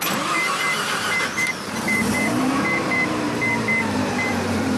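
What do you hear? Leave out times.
Stock Mazda RX-7 FC's 13B rotary engine cold-starting.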